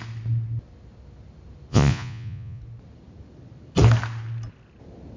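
Weihrauch HW98 .22 break-barrel spring-piston air rifle fired three times, about two seconds apart. Each shot is a sharp crack followed by a short low hum.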